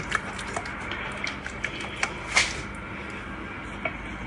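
Wooden spoon stirring a thick, creamy spinach sauce in a stainless steel pot: faint squishing with light, scattered clicks of the spoon. The sound cuts out briefly near the end.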